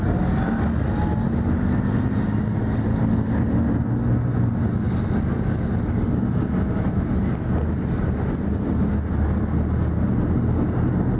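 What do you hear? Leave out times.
Leopard 2 tank's V12 diesel engine and tracks running steadily while the tank drives, heard loud and close from on board.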